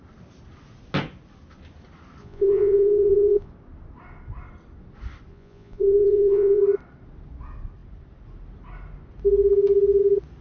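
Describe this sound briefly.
Telephone ringback tone.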